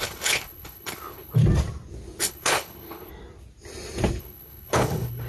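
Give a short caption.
Paper wrapper being peeled off a stick of butter.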